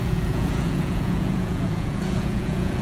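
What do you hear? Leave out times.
Street traffic: motor vehicle engines running and passing close by, a steady low rumble that swells and fades.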